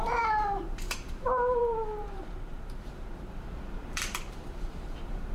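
Maine Coon cat yowling twice, each a drawn-out cry falling in pitch, in protest at having its claws clipped. Nail clippers snap shut with sharp clicks about half a second in and again about three and a half seconds in.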